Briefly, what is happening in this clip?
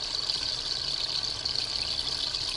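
Steady trickle of running water, an even hiss that does not change.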